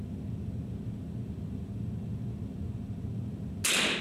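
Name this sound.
rifle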